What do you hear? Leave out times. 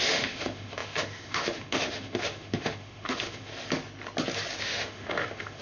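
A spoon mixing a filling of diced part-cooked potato, grated cheese and chopped onion in a bowl.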